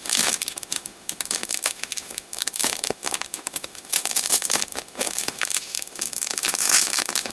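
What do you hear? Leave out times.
Foil wrapper of a Pokémon card booster pack crinkling and tearing in irregular crackles as it is worked open by hand, a stiff pack that is hard to open.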